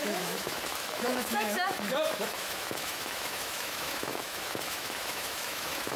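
Steady rain-like rushing noise, with a short burst of voices about one and a half seconds in; it cuts off abruptly near the end.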